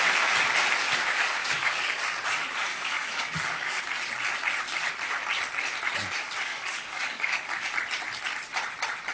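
Audience applauding, dense and steady at first and thinning slightly toward the end, then cutting off abruptly.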